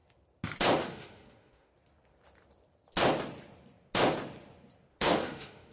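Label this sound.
rifle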